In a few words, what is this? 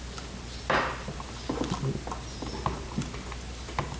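utility knife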